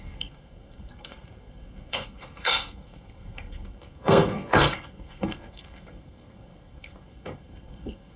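A metal spoon clinking and scraping against a plate in a few scattered sharp clicks, the loudest two about four seconds in, half a second apart.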